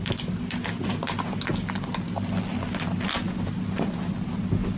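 Close-up handling of small items being packed into a soft black pouch bag: a string of light clicks, taps and rustles, with two sharper knocks about three and four seconds in, over a steady low hum.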